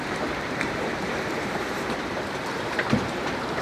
Early morning recording from a boat at the bay - rooster, waves splashes, some jumps, and swims...
AB stereo recording (17cm) made with Sennheiser MKH 8020 on Sound Devices MixPre-6 II.
Ege Bölgesi, Türkiye, 19 September 2022